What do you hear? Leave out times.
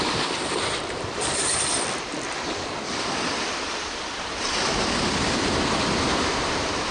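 Ocean surf breaking on a rocky shore, the wash of the waves rising in several loud surges as successive breakers come in.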